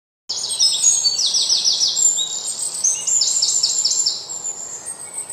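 Birds chirping: several runs of quick, high, falling chirps that stop about four and a half seconds in.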